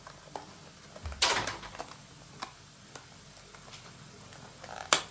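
Clicks, knocks and rustling from a small plastic case of makeup sponges being handled and opened, with a louder thump and rustle about one and a half seconds in and a sharp click near the end.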